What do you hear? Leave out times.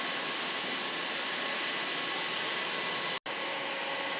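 F/A-18 Super Hornet jet engines running on the flight line: a steady roar with a high-pitched turbine whine.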